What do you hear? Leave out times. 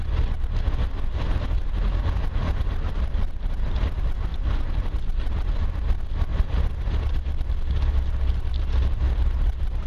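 Land Rover driving along a rough gravel green lane: a steady low engine drone mixed with tyre and stone noise, holding even throughout.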